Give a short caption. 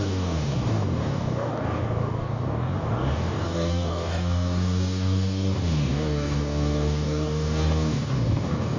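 Benelli 300's parallel-twin engine pulling through the gears.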